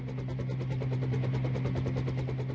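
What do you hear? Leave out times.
A small electric RC helicopter, the Double Horse 9053, running its motors and rotors.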